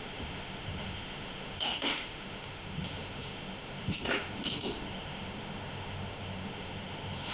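Metal serving utensil scraping and knocking against a stainless steel pot while cooked rice is turned over and mixed. There are a few scattered clinks, about two seconds in, around four to five seconds, and again near the end, with the soft squish of the rice between them.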